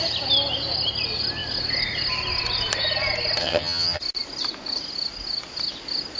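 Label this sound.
cricket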